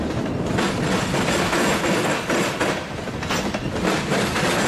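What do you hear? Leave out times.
Freight train of covered hopper cars rolling past, a steady rumble of steel wheels on rail broken by repeated clicks and knocks as the wheels pass over the track.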